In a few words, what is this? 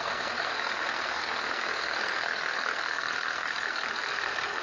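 truck engine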